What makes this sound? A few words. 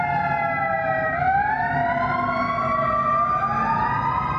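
siren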